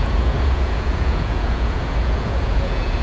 Bahnhofsvorstadt, Bremen, Deutschland - bremen, main station place, tram station
At the tram station place before the bremen main station, The sound of several trams coming in, stopping and leaving the station again.
soundmap d - social ambiences and topographic field recordings
Bremen, Germany, 13 June 2012